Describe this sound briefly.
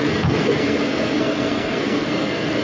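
Kitchen clatter of dishes and utensils being handled at a sink.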